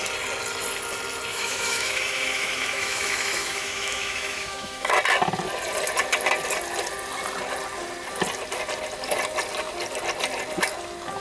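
A garlic chive cake (kuichai) deep-frying in a saucepan of hot oil: a steady sizzle, then a sudden burst of loud spattering crackles about four and a half seconds in, followed by scattered pops and crackles.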